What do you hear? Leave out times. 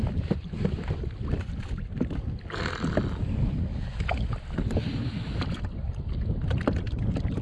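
Strong wind buffeting the microphone on a kayak at sea, with choppy water slapping against the hull in many short splashes and knocks.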